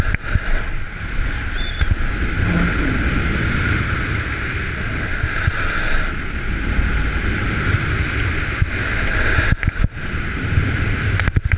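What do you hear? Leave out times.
Wind rumbling over the camera's microphone during a fast ski run, with the steady hiss of edges carving groomed corduroy snow swelling and fading through the turns, and a few brief knocks.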